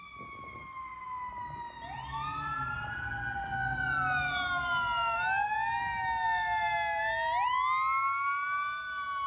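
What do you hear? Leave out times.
Several fire apparatus sirens wailing at once, their rising and falling pitches crossing over one another.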